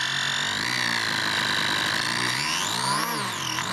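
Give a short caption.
Electric motor of a model Audi TT RC car doing a burnout.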